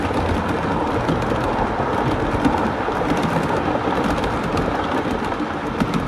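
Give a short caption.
7mm-scale (O gauge) model trains running on the track.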